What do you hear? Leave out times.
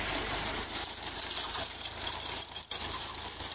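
Tractor engine running steadily as it pulls a potato digger through the soil, with a continuous clatter of small clicks from the digger working over it.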